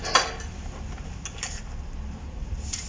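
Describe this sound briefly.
Scattered light metallic clinks and taps, about half a dozen spread irregularly.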